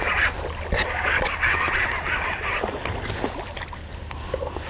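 Spincast fishing reel being cranked as a hooked largemouth bass is reeled in, with water splashing around the fish and two sharp clicks about a second in. A low rumble runs underneath.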